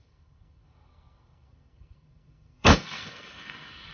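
A single shot from a bolt-action precision rifle fired prone, a sharp loud report about three seconds in followed by a long fading echo.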